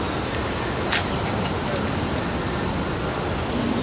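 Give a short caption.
Outdoor ambience.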